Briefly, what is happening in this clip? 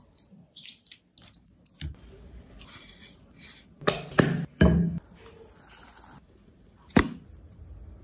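A run of short kitchen food-prep sounds as mango is worked in bowls: knocks, scraping and stirring.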